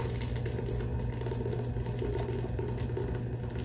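Hot soup pouring from a stainless steel pot into a fine-mesh sieve over another pot, a steady splashing pour, over a low steady hum.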